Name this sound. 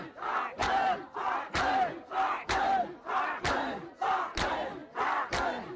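chest-beating crowd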